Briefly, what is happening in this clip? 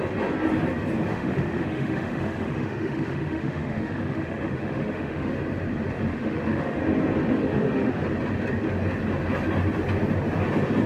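Freight train cars rolling past at speed: a steady rumble and clatter of wheels on the rails.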